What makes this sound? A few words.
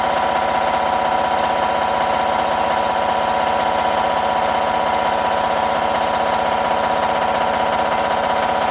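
machine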